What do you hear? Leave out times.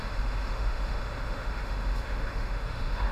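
Wind rushing over the microphone of a camera on a tandem paraglider in flight: a steady low rumble.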